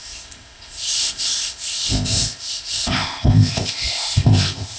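Gloved fingers rubbing thick black paint across a stretched canvas in a series of soft strokes, starting about two seconds in.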